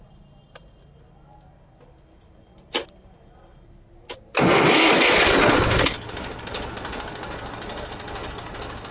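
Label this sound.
tractor engine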